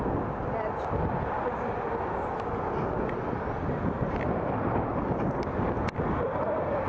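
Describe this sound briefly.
Steady outdoor noise: the drone of a motorboat's engine passing at a distance, mixed with background voices.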